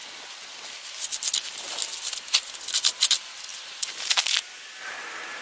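Footsteps crunching in snow: a run of irregular crunches from about a half to four and a half seconds in.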